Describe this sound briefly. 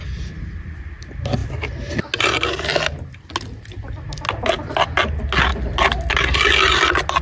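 A spoon scraping and stirring thick yogurt in a glazed clay pot: a run of short scrapes and wet clicks coming in bursts.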